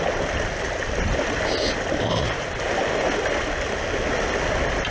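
Small lake waves lapping against a rocky, gravelly shore, a steady wash of water with a few faint brief sounds about two seconds in.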